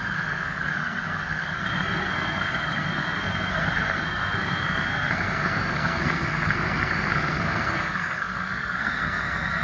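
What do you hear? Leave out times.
Bauer cordless right-angle drill on its high speed, spinning a kayak propeller shaft.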